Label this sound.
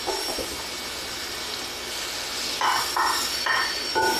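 frying pan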